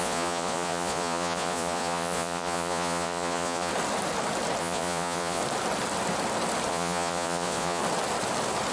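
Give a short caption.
Heavy rain falling on parking-lot pavement: a steady, unbroken spatter of drops.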